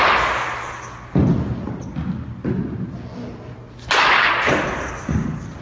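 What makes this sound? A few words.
baseball bat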